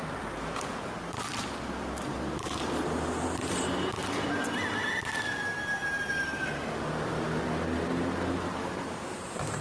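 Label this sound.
basketball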